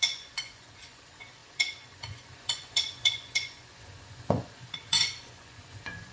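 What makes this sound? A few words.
spoon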